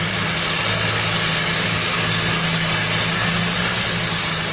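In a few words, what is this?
tractor engine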